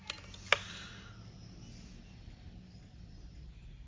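Small metal airbrush parts being handled: a couple of faint clicks and then one sharper click within the first second, over a low steady hum.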